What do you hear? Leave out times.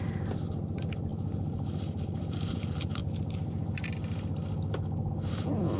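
Small boat engine running steadily, a low even hum, with light scattered clicks and ticks over it.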